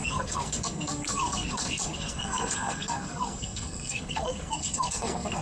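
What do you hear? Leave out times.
Roosters clucking and flapping their wings, with a rapid run of sharp clicks as a rooster pecks at feed in an aluminium pot.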